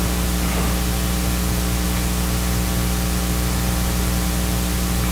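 Steady electrical mains hum with a hiss of static.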